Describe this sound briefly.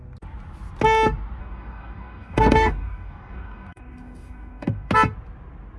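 Horns of several different Kia cars sounded by hand one after another: a series of short pitched honks, some single, some in quick pairs.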